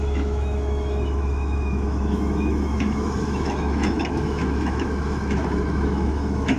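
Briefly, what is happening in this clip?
Volvo wheeled excavator's diesel engine running steadily under hydraulic load, with a steady hydraulic whine over it. Sharp clanks and knocks come from the bucket as it dumps soil into a tractor trailer and digs again.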